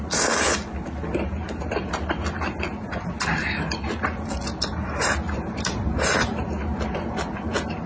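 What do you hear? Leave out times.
A person eating thick spicy noodles close to the microphone: wet chewing and small mouth clicks throughout, broken by several loud slurps as strands of noodle are sucked in.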